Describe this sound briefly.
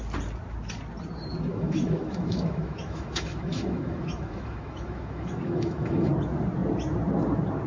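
Birds chirping in short repeated calls over a steady low rumble of outdoor background noise.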